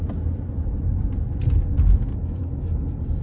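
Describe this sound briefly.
Steady low rumble of a car's engine and tyres heard from inside the cabin while driving slowly, with a few brief knocks or clicks.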